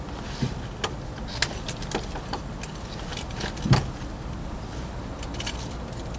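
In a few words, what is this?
keys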